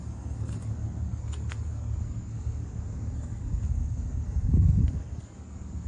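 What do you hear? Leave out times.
Insects, such as crickets, chirring on one steady high note, over a low rumble.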